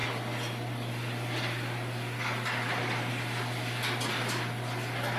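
Rail-type garage door opener motor running with a steady hum as it lowers a sectional garage door, the rollers and panel hinges clicking and rattling in the tracks. The door meets the floor with a knock near the end and the motor stops.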